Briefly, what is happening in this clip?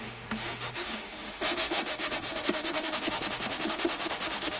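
Bare wooden viola body being hand-sanded.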